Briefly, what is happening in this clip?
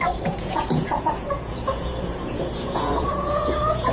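Domestic hens clucking softly in short, scattered runs of low calls while foraging, with a couple of sharp ticks and a faint steady high hiss behind them.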